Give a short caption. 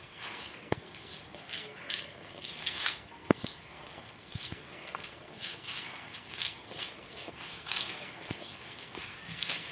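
Kittens scrambling and wrestling on a pile of onions and a cloth sack, rustling the dry papery onion skins: faint, scattered crackles and scratches with a few sharp clicks.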